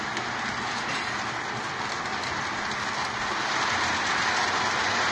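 Model train running on its track: a steady rolling clatter and hiss of wheels on rails as the lit passenger cars pass close by.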